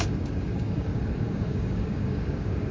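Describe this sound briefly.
Steady low rumble of an Airbus A380's engines and airflow heard inside the passenger cabin during the descent to land.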